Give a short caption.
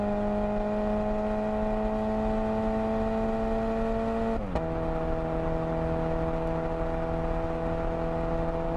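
Toyota GT86's 2.0-litre flat-four heard from inside the cabin under hard acceleration.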